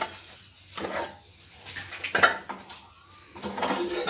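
A cricket chirping steadily in a high, evenly pulsing trill. A few short clatters of a metal pan and its lid come over it, the loudest about two and a half seconds in.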